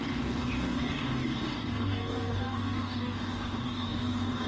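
Heavy dump truck's diesel engine running steadily while its tipper bed is raised to dump a load of sand.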